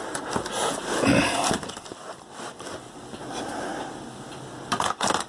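Handling noise of a laptop being turned over and repositioned: low rustling and scraping of its case, with a quick cluster of sharp clicks and knocks about four and a half seconds in as the battery is brought to the underside.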